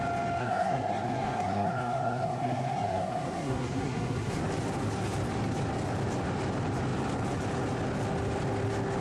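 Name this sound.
train horn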